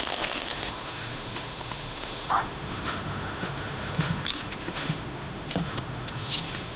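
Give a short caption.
Scattered knocks and clicks of food preparation, including a cleaver striking a wooden chopping board as it minces fish.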